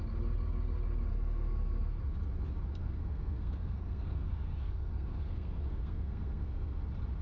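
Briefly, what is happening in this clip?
Diesel engine of a Chenglong concrete mixer truck heard from inside the cab, a deep steady rumble.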